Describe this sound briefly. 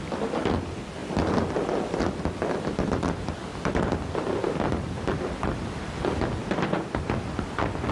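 Explosives going off in the implosion of a hotel tower: a dense, unbroken run of sharp cracks and bangs over a low rumble.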